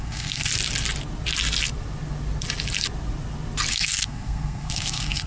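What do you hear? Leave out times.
Metal spatula cutting and scraping through a solid bar of makeup on a metal plate: soft scratchy crunches, about nine separate strokes.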